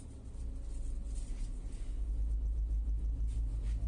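Mercedes OM936 inline-six diesel of a Mercedes Citaro C2 G articulated bus, heard inside the passenger cabin as a deep steady rumble that grows louder about half a second in and then holds.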